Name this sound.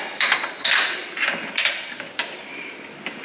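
torque wrench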